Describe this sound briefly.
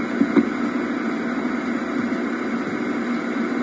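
Steady hiss from an old camcorder tape's soundtrack played back through a television speaker.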